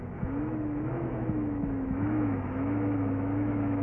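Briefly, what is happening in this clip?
Bedford KM lorry engine running as the lorry approaches.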